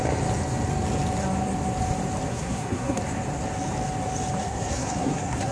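Steady background rumble with a faint, even hum running through it.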